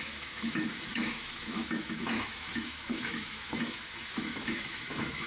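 Wooden spatula stirring and scraping a thick coconut-and-tomato masala around a metal kadai, in irregular strokes about once a second that grow softer in the second half, over a steady sizzle of the frying paste.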